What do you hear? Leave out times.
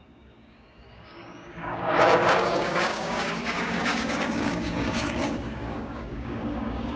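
Jet noise from a Blue Angels F/A-18 twin-engine jet flying over.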